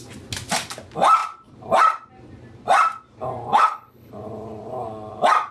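Chinese Crested dog barking excitedly, about six barks roughly a second apart, with a longer drawn-out growl just before the last bark. A running washing machine hums low and steady underneath.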